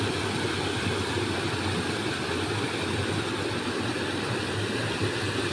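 Water spilling over a low concrete weir into a shallow river: a steady rushing noise.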